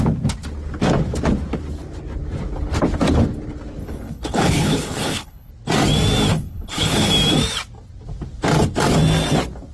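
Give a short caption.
Power drill/driver running in short repeated bursts as fasteners are backed out, with a thin whine in each burst. Knocks and clatter of loose parts come between the bursts.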